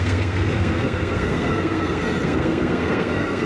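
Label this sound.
train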